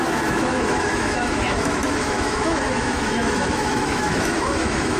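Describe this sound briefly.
A steady din of several voices talking and laughing at once, with no single clear speaker and a few faint clicks.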